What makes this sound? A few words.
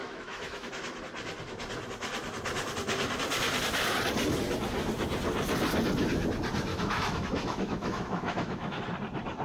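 steam train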